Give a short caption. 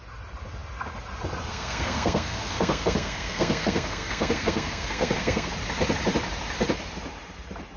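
ITX-Saemaeul electric multiple-unit train passing close by at speed.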